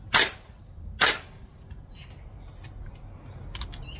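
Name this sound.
airsoft rifle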